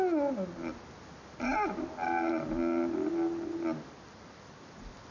another singing tree in a wind